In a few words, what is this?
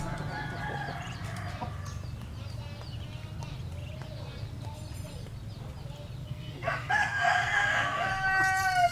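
rooster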